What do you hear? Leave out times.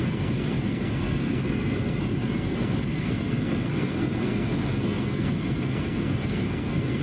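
Steady in-flight cabin noise of a Boeing 737-800: an even low rumble of airflow and its CFM56-7B turbofan engines, with faint steady whining tones above it.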